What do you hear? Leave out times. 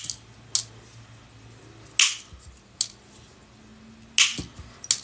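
End-cutting nippers snipping through a coil of steel paperclip wire to cut it into jump rings for chainmaille.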